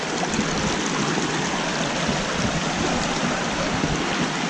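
Shallow creek water running steadily over and between rocks.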